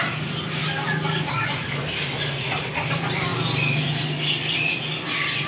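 Chickens clucking, with scattered short bird calls, over a steady low hum.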